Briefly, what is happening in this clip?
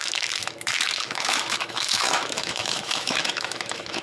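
Foil trading-card pack wrapper crinkling as it is torn open and the stack of cards is slid out.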